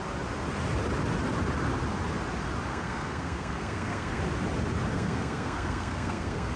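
Waves washing on a lakeshore: a steady rushing noise that swells and eases every few seconds.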